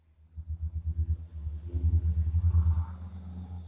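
A motor vehicle's engine rumbling, likely passing nearby. It swells up about half a second in, is loudest around two to three seconds, then fades.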